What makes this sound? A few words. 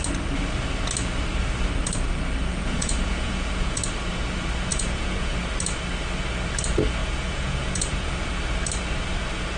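computer mouse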